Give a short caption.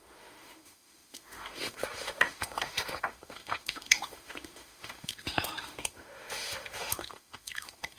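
Close-miked eating of spicy kimchi stew and rice: wet chewing, smacking and slurping of soft dough flakes and stew.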